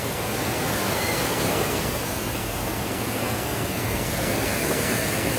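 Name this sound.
ocean surf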